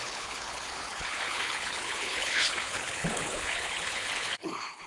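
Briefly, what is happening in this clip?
Steady trickle of running water from a koi pond's stream and waterfall, with a few faint knocks as a wooden post is handled.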